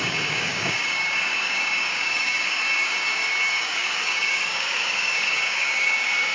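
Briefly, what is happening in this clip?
Twin Rolls-Royce Bristol Viper turbojet engines of a jet-powered 1940 Ford fire truck running hard at a standstill.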